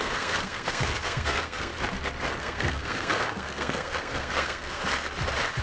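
Saltine crackers being crushed by hand inside a plastic zip-top bag: continuous crinkling of the plastic and crunching of the crackers, a dense irregular crackle.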